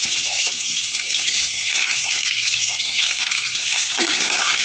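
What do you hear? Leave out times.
Hot oil sizzling and crackling steadily in an aluminium kadai as freshly added chopped onions fry with whole spices.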